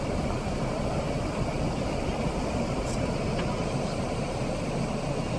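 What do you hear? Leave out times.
Moving bus heard from inside the cabin.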